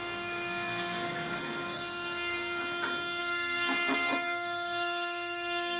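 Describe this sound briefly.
CNC router spindle whining at a steady high pitch as it carves a wooden door panel.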